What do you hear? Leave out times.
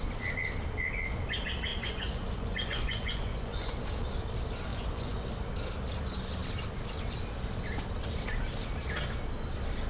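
Outdoor birds chirping and trilling on and off, several short calls and rapid chattering runs, over a steady low background noise.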